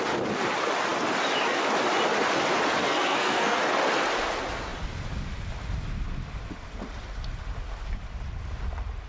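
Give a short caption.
Water splashing hard against a 2013 Range Rover's wheel as it fords a shallow river.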